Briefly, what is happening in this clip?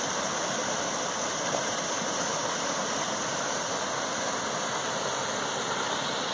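Small waterfall pouring into a rock pool: a steady, even rush of falling and flowing water.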